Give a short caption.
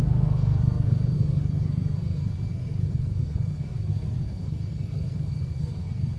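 Steady low traffic rumble.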